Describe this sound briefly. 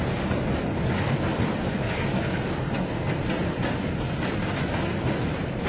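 Passenger train running across a steel truss railway bridge, heard from beside the coach: a loud, steady rumble of wheels on rail with a few faint, irregular clicks.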